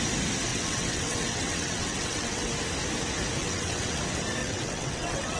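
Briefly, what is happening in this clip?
Steady industrial hiss and hum of a metal color coating line running in its factory hall, with a faint steady tone underneath.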